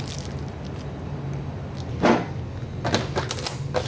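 A single thud about two seconds in, then a run of light clicks and crinkles as snack packages are handled in a plastic shopping basket, over a steady low hum.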